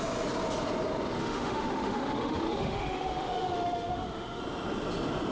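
Subway train running into the station: a loud, steady rumble of steel wheels on the rails, with whining tones that slowly fall in pitch as the train slows.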